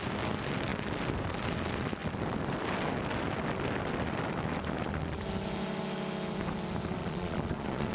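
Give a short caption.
DJI Phantom 2 quadcopter's motors and propellers buzzing steadily, heard through the on-board GoPro, with wind rushing over its microphone.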